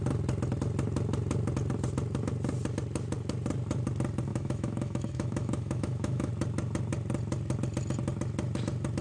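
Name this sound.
motorcycle exhaust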